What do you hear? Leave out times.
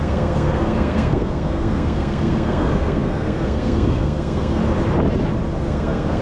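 Passenger ferry's engines running steadily, heard from on board: a constant low drone with several steady hum tones under a wash of noise.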